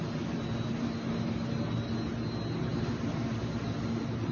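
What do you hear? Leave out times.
Factory machinery running steadily: a loud, continuous drone with a constant low hum and a faint high whine.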